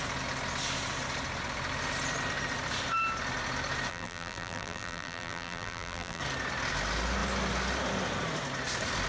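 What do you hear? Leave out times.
Volvo WX42 garbage truck with a Mini Rapid Rail automated side-loader running, its engine revving up and down several times as the hydraulic arm works carts.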